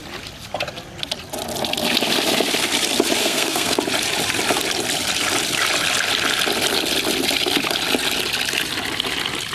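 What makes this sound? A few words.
pouring water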